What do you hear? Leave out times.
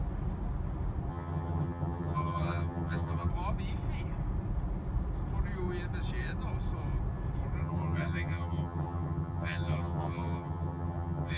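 Road noise inside a moving vehicle's cabin at highway speed: a steady low rumble of engine and tyres, with indistinct voices over it.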